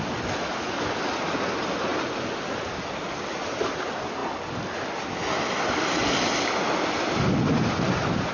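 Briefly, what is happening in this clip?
Wind buffeting the microphone over the steady wash of the sea.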